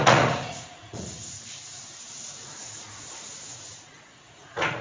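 Chalkboard duster rubbing across a blackboard, erasing chalk: a steady scrubbing hiss over several seconds. A brief loud burst opens it and a shorter one comes near the end.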